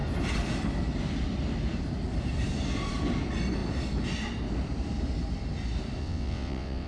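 Freight train cars rolling away over the track with a steady low rumble, broken by a few brief high-pitched wheel squeals.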